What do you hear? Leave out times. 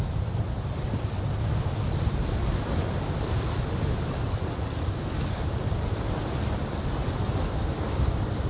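Wind buffeting the microphone as a steady heavy rumble, over the wash of waves and surf.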